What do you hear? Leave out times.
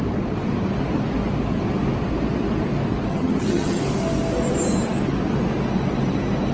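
Bucharest Metro train running in a station: a steady loud rumble.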